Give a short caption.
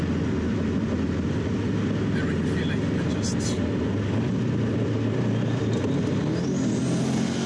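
Turbocharged Subaru WRX STi flat-four engine heard from inside the cabin while driving under throttle.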